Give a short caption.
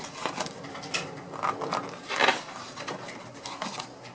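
Pages of a photo book being turned by hand.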